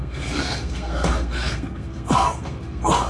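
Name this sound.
breathing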